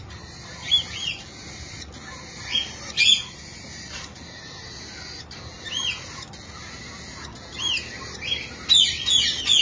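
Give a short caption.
Cockatiels chirping over and over in short calls.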